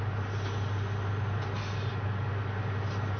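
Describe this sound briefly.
Steady low machine hum inside a train's driving cab.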